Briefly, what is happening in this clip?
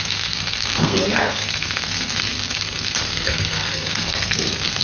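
Meatballs sizzling and crackling in hot melted fat in a frying pan, with fine pops throughout.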